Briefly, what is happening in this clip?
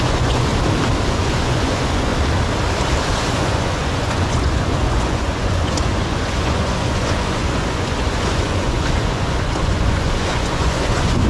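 Ocean surf crashing and washing over black lava rocks in a steady, continuous churn, with wind buffeting the microphone and adding a low rumble.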